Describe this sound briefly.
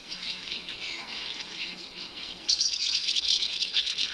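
Dense chorus of small birds twittering and chirping.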